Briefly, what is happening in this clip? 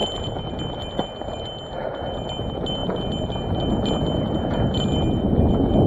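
Hardtail cross-country mountain bike rolling fast down a rocky dirt trail: tyres crunching over rocks and roots, and the bike rattling and clinking over every bump.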